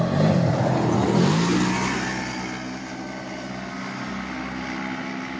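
Side-by-side UTV engine revving up and down, then running at a fairly steady pitch as it drives off.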